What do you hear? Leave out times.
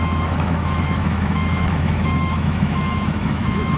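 A truck engine runs with a low rumble.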